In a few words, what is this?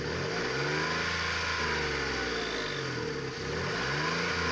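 car engine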